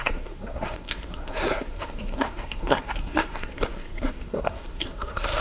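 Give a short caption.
Close-up eating sounds: black bean noodles slurped in with wet mouth noises, and crispy fried chicken bitten and chewed with crunching.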